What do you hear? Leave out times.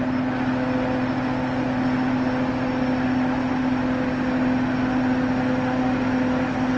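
Diesel locomotive engine running steadily under load while the locomotive puts out black exhaust smoke: a deep, even drone with a faint high whine that slowly rises, growing gradually louder.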